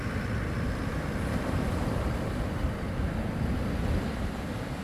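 Wind buffeting the microphone in a steady low rumble, over the wash of surf breaking on the beach.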